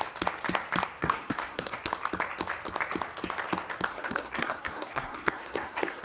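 Applause: a small group of people clapping steadily, many overlapping claps.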